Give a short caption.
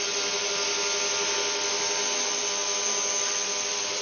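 CNC vertical machining center milling a metal block with a small end mill: a steady cutting hiss over a steady spindle whine.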